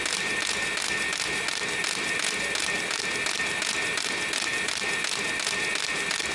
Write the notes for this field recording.
This is the sound of pages being collated on a machine at Williams Press, Berkshire, where the KNITSONIK Stranded Colourwork Sourcebook was printed.